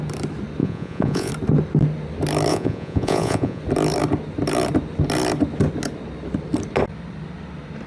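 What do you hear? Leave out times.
A two-jaw bearing puller being worked to draw a ball bearing off an electric fan motor's rotor shaft.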